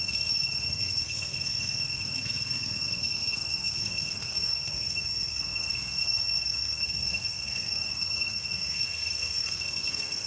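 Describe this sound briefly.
A steady, shrill insect chorus drones without a break as one even high whine, over a low rumble.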